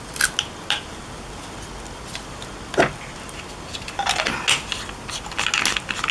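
Light clicks and taps of small plastic lab items being handled: a plastic syringe, a test tube and small plastic reagent bottles. A few isolated clicks, then more of them in quick clusters in the second half.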